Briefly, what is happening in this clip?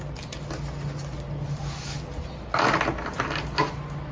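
Tarot cards being handled on a table.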